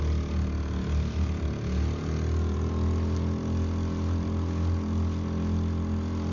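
Honda 2.3 hp single-cylinder four-stroke outboard motor running steadily at a constant speed, driving the boat under way.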